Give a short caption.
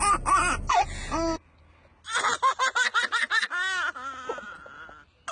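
Baby laughing in repeated bursts of high-pitched giggles and squeals.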